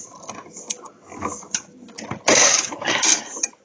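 Hand-cranked die-cutting machine turned by hand, its rollers pressing a cutting-die sandwich through thick paper with light clicking and ticking, then a louder clatter about two and a half seconds in.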